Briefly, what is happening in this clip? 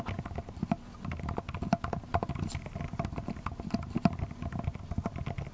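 Typing on a Chosfox CF81 mechanical keyboard fitted with Summer Lime silent linear switches: a continuous, irregular run of keystrokes.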